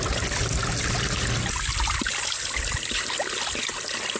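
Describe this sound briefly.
Spring water pouring from a pipe into a plastic basin of apricots in a steady splashing trickle, with hands washing the fruit in the water.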